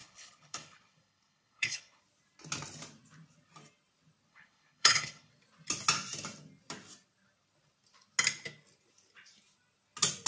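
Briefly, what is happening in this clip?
Kitchen handling noise: a ceramic plate clinking and knocking against the counter as eggs are set down on it, in a string of short separate clatters with quiet gaps.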